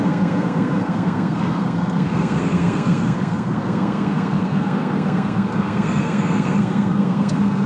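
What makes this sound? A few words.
diesel engine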